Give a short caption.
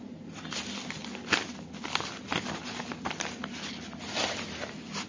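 Thin plastic delivery bag rustling and crinkling as it is handled.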